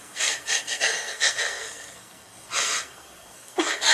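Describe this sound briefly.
A woman's frightened, gasping breaths.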